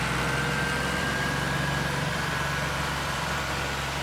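Massey Ferguson tractor's diesel engine running loud and steady under heavy load as it pulls a fully loaded maize trolley.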